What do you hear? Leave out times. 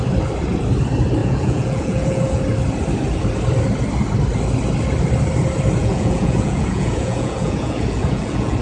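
Steady low rumble of a car idling and creeping forward into an automatic soft-touch car wash bay, heard from inside the cabin.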